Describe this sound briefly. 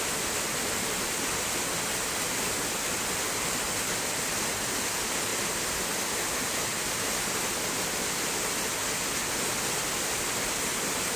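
Small waterfall spilling over mossy rock into a shallow pool: a steady rush and splash of falling water.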